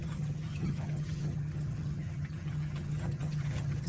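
A steady low hum with faint, scattered taps and footsteps.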